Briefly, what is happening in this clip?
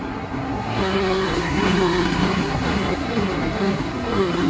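KTM RC 390's single-cylinder engine held at high revs during a burnout, its pitch wavering up and down.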